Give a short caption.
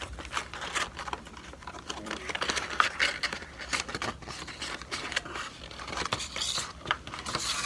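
A sheet of white paper crinkling and rustling as hands fold and press it along its pre-creased triangular pleats, with many small, irregular crisp crackles.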